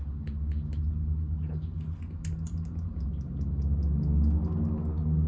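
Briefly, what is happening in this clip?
Baby kitten suckling milk from a feeding bottle: rapid, irregular small wet clicks of its mouth and tongue on the teat, over a steady low hum.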